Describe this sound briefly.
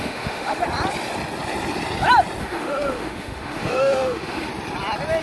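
Short, repeated shouted calls from the drivers urging on a yoked pair of Ongole bulls as they drag a weighted tyre. Under them runs a steady rough noise from the tyre scraping over concrete.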